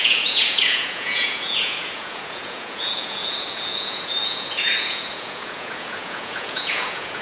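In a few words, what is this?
chirping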